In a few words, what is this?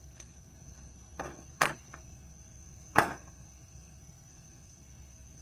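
chopping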